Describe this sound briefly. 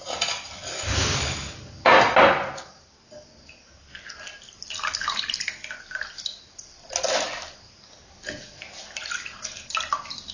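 Kitchen utensils knocking and scraping: a metal spoon and a glass cup striking and scraping a stainless-steel mixer-grinder jar as soaked tapioca pearls and urad dal are put in, about ten separate sharp clinks with softer handling between.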